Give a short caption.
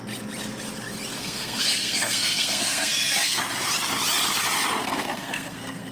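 Arrma Kraton 6S BLX electric 1/8-scale RC truggy driving hard over dirt: its brushless motor and drivetrain whine, rising and falling in pitch with the throttle, over a dense hiss of tyres on loose ground.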